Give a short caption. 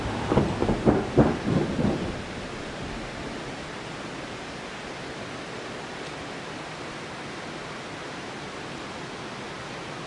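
Steady rush of river rapids tumbling over rocks below the bridge.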